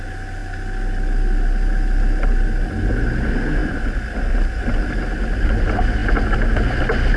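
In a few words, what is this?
off-road vehicle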